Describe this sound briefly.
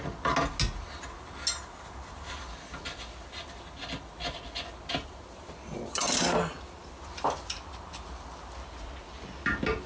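Water-pump pliers working on brass tap fittings under a ceramic hand basin: irregular metallic clicks and knocks as the jaws grip, turn and shift on the brass.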